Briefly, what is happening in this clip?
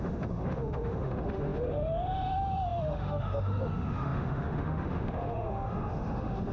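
Launched roller coaster train running at speed through the track, a loud steady rumble with wind buffeting the microphone.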